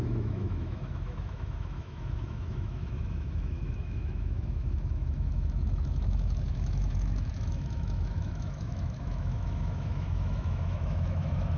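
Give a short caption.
Car engine idling steadily, low-pitched.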